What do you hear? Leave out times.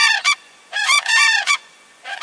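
A pair of common cranes calling together in a duet.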